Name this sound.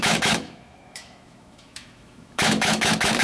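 airsoft gun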